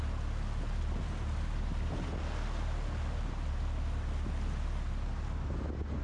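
Dive boat's engine running steadily under way, with the wake rushing behind the boat and wind buffeting the microphone.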